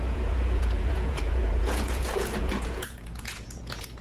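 Plastic food-container lids clattering and scraping against each other as they are handled and sorted, over a steady low hum. The handling stops about three seconds in, leaving a quieter background with a few light clicks.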